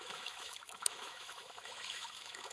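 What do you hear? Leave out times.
Feet wading through a shallow muddy puddle, water splashing and sloshing with the steps.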